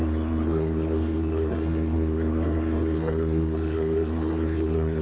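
Motorboat engine running at a steady speed while the boat is under way, an even hum that holds without change.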